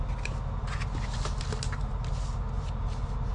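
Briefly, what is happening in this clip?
Sheets of paper rustling and being handled on a counter, with a pen signing a work-order form, over a steady low background hum.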